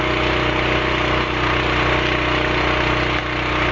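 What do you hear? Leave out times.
Small gas engine of a hydraulic log splitter with a 28 gpm pump running steadily, its note shifting a few times as the splitter works, with occasional cracks of wood splitting.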